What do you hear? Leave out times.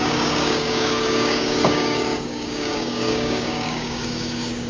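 Wood lathe running with a hand gouge cutting a spinning square blank down to a round cylinder: a steady hiss of the cut over the lathe motor's constant hum.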